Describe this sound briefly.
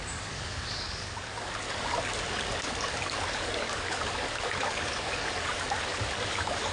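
Shallow rocky stream babbling over stones.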